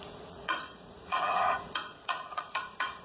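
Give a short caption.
A metal spoon spreading cooked rice in a glass baking dish: soft scraping, with now and then a sharp click of the spoon against the glass. A faint steady hum runs underneath.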